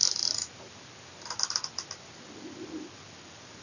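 Nylon cable ties being pulled tight through their ratchet heads: a fast, dense rattle of clicks lasting under a second, then a second, more broken run of ratcheting clicks about one and a half seconds in.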